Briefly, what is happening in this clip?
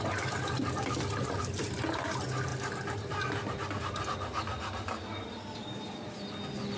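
Water running from a kitchen tap, with dishes and utensils knocking and clattering in the sink now and then.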